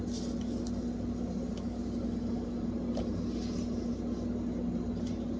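A steady low hum runs throughout, with faint, scattered rubbing of a knitted cloth wiping a fridge door's rubber seal.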